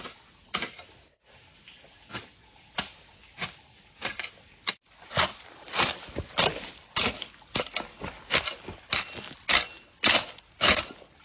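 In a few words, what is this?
chopping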